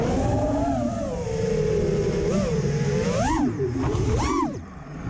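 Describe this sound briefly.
FPV quadcopter's four brushless motors and propellers whining, the pitch rising and falling with every throttle change.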